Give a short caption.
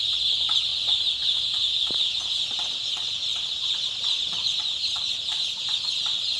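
Dense, steady high peeping of thousands of newly delivered day-old broiler chicks crowded together.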